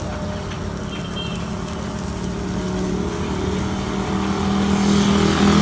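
A motor vehicle engine running nearby with a steady low hum that grows louder over the last few seconds.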